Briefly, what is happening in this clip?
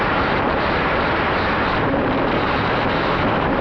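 Radio-controlled Cessna 188 model in flight, heard from its onboard camera: its engine and propeller running under heavy wind rush.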